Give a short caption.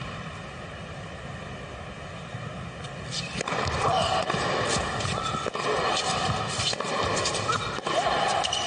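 Tennis rally on an indoor hard court: sharp racquet strikes on the ball and short shoe squeaks over a steady arena background.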